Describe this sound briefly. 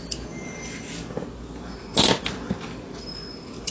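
Small clicks and taps of screws and fan motor mount parts being handled.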